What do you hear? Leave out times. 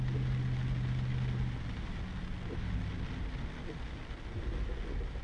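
Pickup truck engine pulling steadily, heard from inside the cab over the low rumble of tyres on a wet, muddy dirt road.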